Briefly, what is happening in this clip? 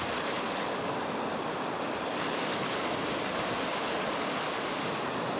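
Small lake waves breaking and washing up a sandy shore around boulders.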